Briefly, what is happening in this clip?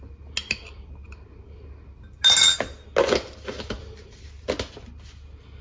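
Teaspoon, glass jar and ceramic mug clinking and knocking on a kitchen counter.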